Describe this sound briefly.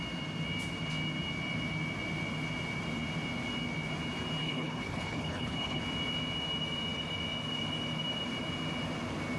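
Rubber-tyred MPM-10 metro car running as it pulls out of a station: a steady high-pitched whine of two tones over the train's running rumble.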